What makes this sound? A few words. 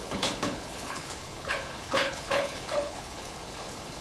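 bar clamp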